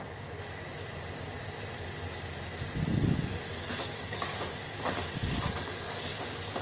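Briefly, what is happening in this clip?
Capsicum and tomato masala sizzling in a pan over high heat while a metal spoon stirs it, with frequent short scrapes and clicks of the spoon against the pan. The sizzle is the leftover water cooking off as the masala is dry-fried.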